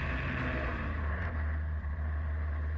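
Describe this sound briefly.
Small racing hydroplane's engine running hard at speed, with rushing wind and spray.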